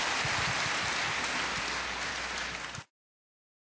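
Audience applauding, easing slightly, then cut off abruptly about three seconds in.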